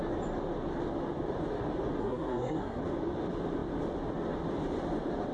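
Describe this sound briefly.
Buenos Aires Subte Line C subway train running through the tunnel, heard from inside the passenger car as a loud, steady rumble of wheels and running gear.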